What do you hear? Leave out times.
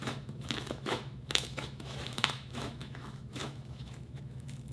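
Brown glittery slime being squeezed and pressed by hand, crackling and popping.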